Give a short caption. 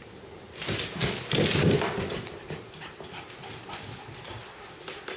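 A corgi and a Bengal cat scrambling on a hardwood floor and rugs.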